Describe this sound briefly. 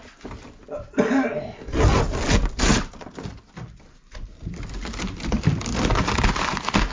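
Thin wood-grain wall paneling being pried and torn off the wall, tearing and cracking in three long stretches with short pauses between.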